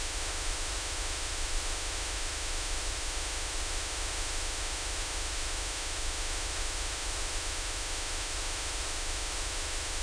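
Loud, steady static hiss with a low rumble underneath, unchanging throughout.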